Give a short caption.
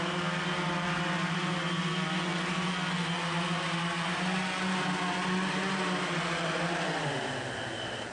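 Hexacopter's six electric motors and propellers running with a steady buzzing hum.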